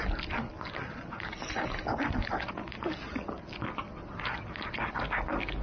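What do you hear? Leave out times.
A smooth-coated chihuahua crunching and gnawing a duck knee-joint bone.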